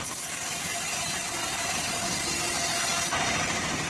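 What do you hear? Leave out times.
Homemade band-saw mill running and ripping a teak log: a steady machine drone with the noise of the blade cutting through the wood.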